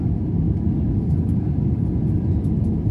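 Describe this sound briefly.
Steady cabin roar of an Airbus A320 climbing after takeoff: a loud, even, low rumble of the jet engines and airflow heard from a window seat inside the cabin.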